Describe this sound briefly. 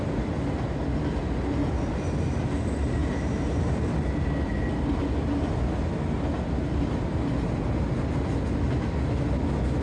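Freight train of enclosed autorack cars rolling past on steel rails, a steady loud rumble of wheels on track with faint high wheel squeals now and then.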